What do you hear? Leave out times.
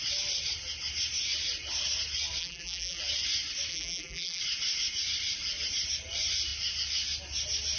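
Night insects chorusing: a dense, high-pitched hiss that pulses unevenly.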